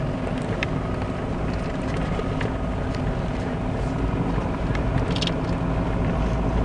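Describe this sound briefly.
A vehicle's engine running steadily at low speed, heard from inside the cabin, with the voices of people around it.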